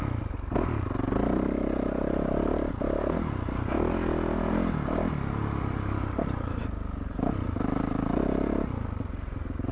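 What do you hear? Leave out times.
2022 Yamaha YZ450F's four-stroke single-cylinder engine revving up and falling back over and over as the throttle is worked along a dirt trail. Short knocks and clatter from the bike come through as it runs over rough ground.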